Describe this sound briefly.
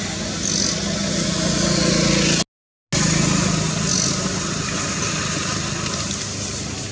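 A motor vehicle engine passing nearby.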